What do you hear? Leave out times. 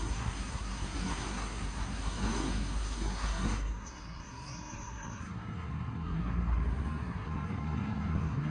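Outdoor road-traffic noise.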